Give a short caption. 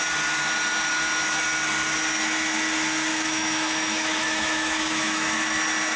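CNC router spindle running steadily with a constant whine as a single-flute 1/8-inch end mill cuts 0.25-inch black ABS sheet.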